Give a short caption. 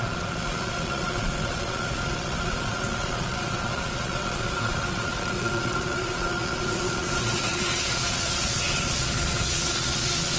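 CNC machining center cutting titanium with a ball end mill in full simultaneous five-axis motion under flood coolant. The spindle and cut give a steady, multi-toned whine.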